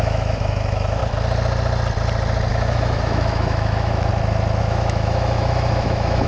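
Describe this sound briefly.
1981 BMW R65's air-cooled flat-twin boxer engine idling steadily while it warms up from a cold start.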